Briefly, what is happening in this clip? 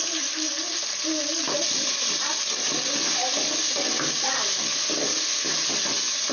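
Chopped green onions and coriander frying in oil in a large aluminium pot.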